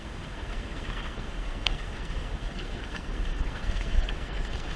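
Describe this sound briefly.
Shallow stream running over a riffle, with small scattered splashes from a hooked fish thrashing at the surface.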